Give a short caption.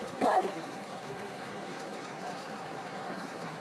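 Water splashing and trickling steadily into an aquaponics fish tank, with faint voices in the background.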